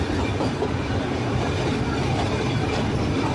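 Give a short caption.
Nilgiri Mountain Railway train running along the track: a steady rumble and rattle, with the wheels clicking over rail joints.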